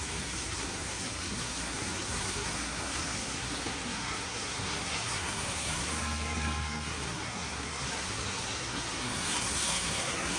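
Rainy city street ambience: a steady hiss of rain and traffic on wet road. A low vehicle rumble swells and fades about halfway through as something passes.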